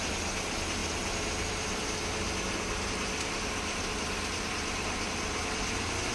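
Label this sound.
truck engine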